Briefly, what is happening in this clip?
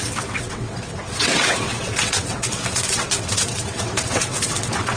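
Dry twigs and branches crackling and popping as they catch fire in a clay tandoor.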